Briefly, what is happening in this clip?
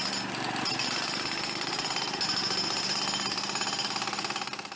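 Chef's knife chopping onion and garlic on a wooden cutting board, sped up on fast forward into a rapid, continuous rattle of blade strikes.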